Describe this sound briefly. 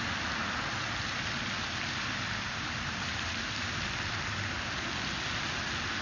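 Many ornamental fountain jets spraying and splashing down into a basin.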